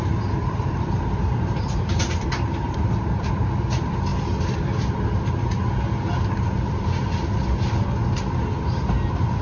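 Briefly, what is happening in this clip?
Steady cabin drone of a parked Boeing 737 MAX 8, its air-conditioning blowing through the cabin, with a faint steady tone. A few sharp clicks and taps from hands on the seat fittings and the drinks table.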